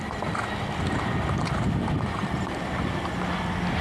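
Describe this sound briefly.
An Airbus A319 jet airliner rolling out along the runway just after touchdown, its engines running with an uneven low rumble and scattered clicks.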